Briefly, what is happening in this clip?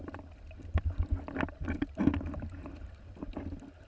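Muffled underwater sound of water moving around a submerged microphone while snorkeling, with a steady low rumble and drone.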